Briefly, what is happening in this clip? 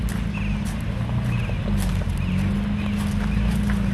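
Slow-rolling cars idling at walking pace, the nearest a Porsche Carrera GT with its V10, giving a steady low engine hum. Tyres crunch and tick over loose gravel.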